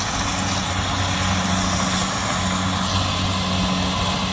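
Kubota DC70 rice combine harvester's diesel engine running steadily as the machine cuts standing rice, a steady low hum.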